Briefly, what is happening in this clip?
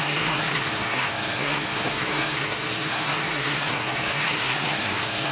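Diesel engine of a combined round baler and bale wrapper running steadily under the clatter of the machine.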